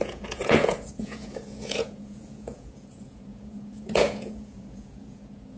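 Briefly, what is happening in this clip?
Kitchen utensils being handled on a countertop: scattered rustles and knocks.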